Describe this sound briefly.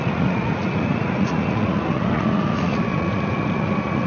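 Small motorboat's outboard engine running steadily as it passes, a continuous low hum.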